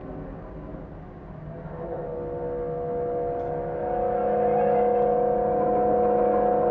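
Bowed Persian string instruments, kamancheh and bass gheychak, holding long sustained notes together in a droning chord, which swells louder from about two seconds in and then holds steady.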